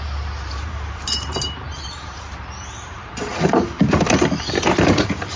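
Small household items clattering and knocking together as they are handled, in a burst of sharp rattles about three and a half to four and a half seconds in, over a low steady hum.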